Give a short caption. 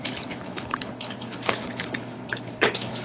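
Laptop keyboard keys clicking in quick irregular runs as text is typed.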